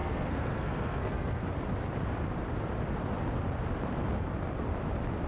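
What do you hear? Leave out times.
Steady wind rush over an exterior tail-mounted camera's microphone, mixed with the low drone of the Piper Tomahawk's engine and propeller during landing and rollout.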